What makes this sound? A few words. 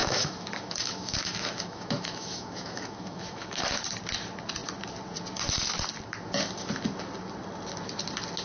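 plastic bag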